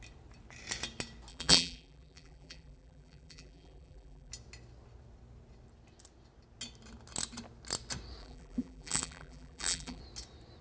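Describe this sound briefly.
Ratchet wrench clicking as two bolts are tightened into the threaded puller holes of a truck's rear brake drum to press it off the hub.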